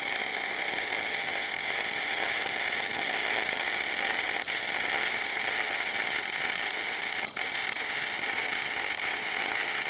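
MIG welding arc from an Everlast PowerMTS 221 STi running .023 wire on 14-gauge steel, sizzling steadily, with one brief break about seven and a half seconds in. The machine is set to 18.0 volts, 210 inches a minute wire speed and 35% inductance to soften the arc and round the bead.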